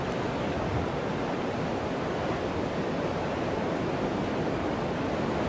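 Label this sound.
ocean surf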